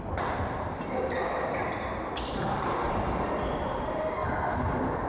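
Badminton play in a large hall: a few sharp racket strikes on shuttlecocks, short high squeaks of court shoes on the wooden floor, and background voices.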